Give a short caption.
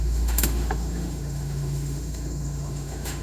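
Crickets or other insects chirring steadily in a high drone, over a low steady hum. Four or five sharp clicks and knocks are heard.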